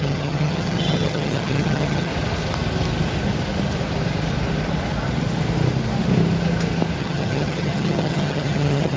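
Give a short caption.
Steady street traffic noise, with motor vehicle engines running and passing.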